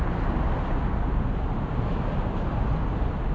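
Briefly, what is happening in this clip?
Car driving on city streets: steady road and tyre noise.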